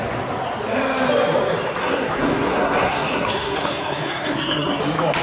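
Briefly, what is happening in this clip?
Table tennis rally: a celluloid-type ping-pong ball clicking sharply off paddles and the table at irregular intervals, with people's voices in the background.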